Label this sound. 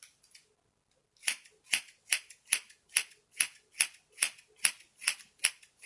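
scissors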